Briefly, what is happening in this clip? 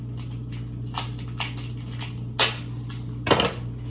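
Steady low hum of kitchen background noise, broken by a few sharp knocks and clatters of cookware and kitchen handling.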